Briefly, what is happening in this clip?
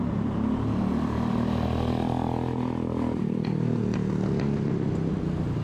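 A motorcycle engine passes close by on the road alongside.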